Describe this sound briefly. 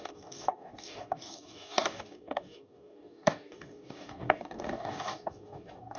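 A Hot Wheels blister card being opened by hand: the cardboard backing tearing and the clear plastic blister crinkling, in irregular crackles, rustles and sharp snaps.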